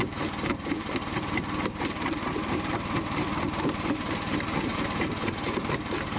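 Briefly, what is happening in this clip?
Homemade jaw crusher working on chunks of concrete: its engine runs steadily while the jaws crunch and crack the concrete, with many sharp irregular knocks of breaking stone.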